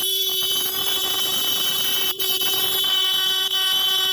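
Denso electric disc horn sounding one steady, continuous note while powered for a test, with a couple of very brief breaks. The horn has just been cleaned with diesel and adjusted to cure its rattling 'chhan chhan' buzz, and it sounds as a repaired horn.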